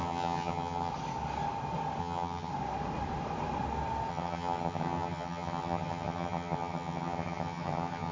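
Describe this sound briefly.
Kawasaki C151 metro train running at speed, heard from inside the passenger car: steady rolling noise with a constant high whine.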